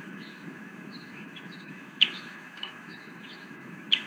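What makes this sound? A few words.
osprey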